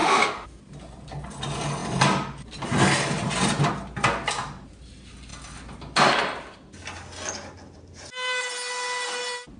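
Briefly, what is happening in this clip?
Hand tools scraping, tapping and rubbing against the rusty steel parts of a Nylint Traveloader toy truck.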